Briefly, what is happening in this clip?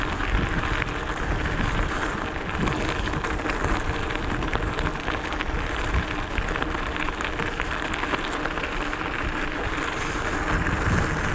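Hardtail e-mountain bike ridden along a forest trail: continuous rolling and rattling noise from the tyres and bike, with wind on the helmet or chest camera's microphone and a steady hum throughout.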